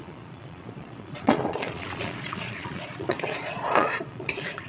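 Spatula scraping and knocking against a kadhai while stirring thickening milk white sauce, in several strokes that start about one and a half seconds in.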